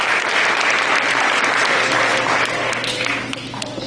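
Audience applauding, the clapping thinning out and fading over the last couple of seconds into a few separate claps.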